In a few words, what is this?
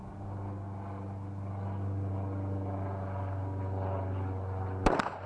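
pistol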